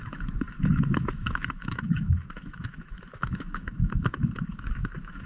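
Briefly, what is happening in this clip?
Muffled underwater noise picked up by a submerged camera.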